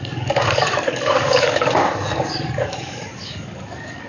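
Falsa juice poured in a thin stream from a steel ladle back into a steel pot of juice, splashing. The splashing is loudest from about half a second to three seconds in.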